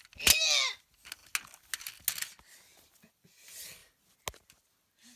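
A few sharp clicks and knocks, with a short falling voice-like cry about half a second in.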